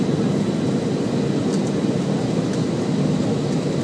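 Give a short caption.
Steady cabin noise inside a Boeing 737-800 descending to land: an even low rush of airflow and the CFM56-7B engines, with a faint thin steady tone above it.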